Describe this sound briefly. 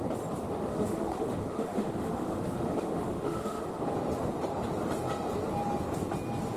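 Alishan Forest Railway train running on its narrow-gauge track, a steady rumble with the wheels clacking.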